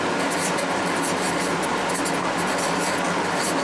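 Handwriting: a pen scratching across a writing surface in quick, irregular strokes.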